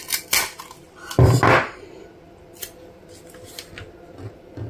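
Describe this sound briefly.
Paper packaging being handled on a wooden desk: envelopes, sticker sheets and washi tape rustling and sliding, with light taps.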